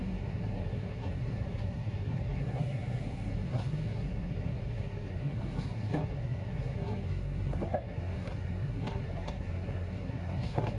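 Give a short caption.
Kioti DK4510 tractor's diesel engine running steadily, with a thin steady whine above its hum. Now and then there is a sharp knock or clank.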